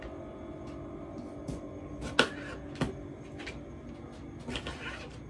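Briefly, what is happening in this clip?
Kitchen knife slicing cucumber on a plastic cutting board: scattered knocks of the blade meeting the board.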